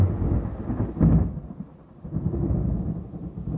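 Loud thunder after a lightning flash, breaking in suddenly and rolling in low rumbles that peak about a second in, ease briefly, then rumble on, over falling rain.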